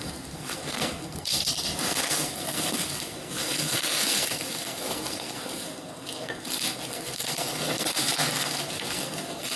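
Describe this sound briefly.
Plastic bubble-wrap packing crinkling and crackling in irregular bursts as it is pulled apart and unwrapped by hand.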